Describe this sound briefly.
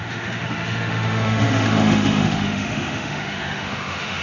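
Diesel cargo trucks and cars passing close by one after another on a highway, about six pass-bys, each swelling and fading.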